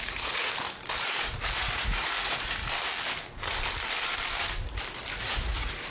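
Plastic packaging bag crinkling and rustling in irregular bursts as it is pulled open and handled.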